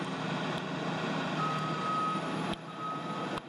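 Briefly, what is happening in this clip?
CAT 336E track excavator's diesel engine running.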